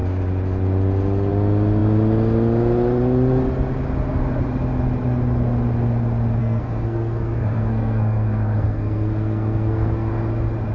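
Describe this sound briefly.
Suzuki GSR750's inline-four engine through a Fuel Diablo stainless micro slip-on exhaust with the dB-killer fitted, running at a steady road-speed cruise.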